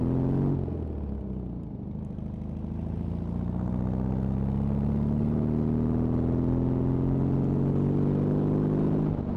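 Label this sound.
trike engine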